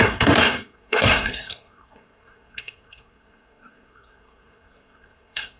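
A flat screwdriver working against the metal rectifier end of a Lexus LS 430 alternator: two loud, harsh metal scrapes close together, then a few light clicks.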